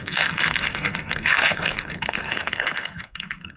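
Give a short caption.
Foil wrapper of a Pokémon card booster pack crinkling in the hands and being torn open.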